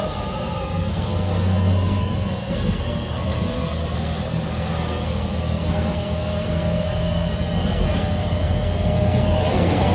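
JR Kyushu 813 series electric train running, heard from inside the motor car. A steady low rumble of wheels on rail runs under a faint traction-motor whine whose pitch drifts slowly. A rougher, noisier rush builds near the end.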